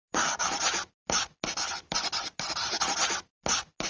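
A pen scratching across paper in a series of about six short writing strokes with brief pauses between them, starting about a third of a second in.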